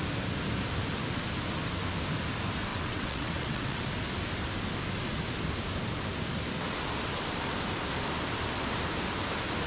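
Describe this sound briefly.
Steady noise of a river flowing at the cooking spot on its bank, strongest in the low end.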